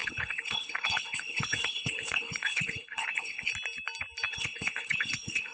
2022-01-14-tongue-held-bell-2
Holding a metal bell by its tongue, I’m rhytmically shaking it to make this sound. Reminds sleigh bells a bit. Sound of a couple of links joining the tongue to the bell body is prominent.
Recorded with Redmi Note 5 phone, denoised and filtered bogus sub bass in Audacity.
metal-bell, small-bell, jingling, sleigh, bell, rhythmic